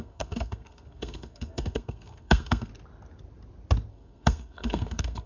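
Typing on a computer keyboard: irregular keystrokes at an uneven pace, with a few louder key presses.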